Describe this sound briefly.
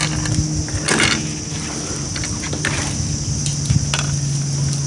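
Insects buzzing steadily in a high band over a low steady hum, with scattered short clicks and knocks.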